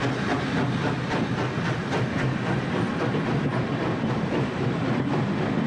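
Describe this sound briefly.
Vintage passenger carriages of a steam train rolling past close by, their wheels clicking over the rail joints in a steady clickety-clack.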